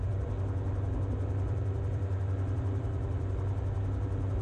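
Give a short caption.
The 2003 Yamaha RX1 four-cylinder engine of a single-seat amphibious gyroplane running steadily and driving its propeller and rotor, an even, unbroken drone.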